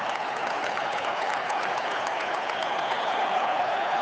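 A large football-stadium crowd: steady crowd noise with sharp claps standing out over the first two and a half seconds.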